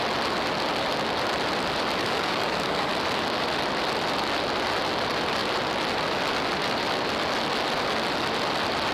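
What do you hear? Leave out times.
Steady, loud rush of airflow over a wing-mounted camera in flight: even wind noise with no breaks or changes.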